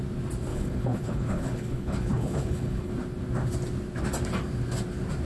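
Scattered light knocks and scrapes from a person handling tools and moving about, over a steady low hum.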